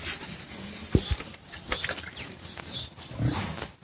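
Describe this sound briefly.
A cow being hand-milked: short squirts and scuffs, with birds calling in the background, crows among them.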